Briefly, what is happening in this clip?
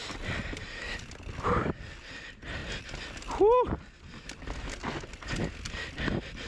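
Mountain bike ridden fast down a rough dirt trail, recorded on the bike or rider: a constant rattle and clatter of the bike over roots and bumps, with tyres on dirt and wind rumbling on the microphone.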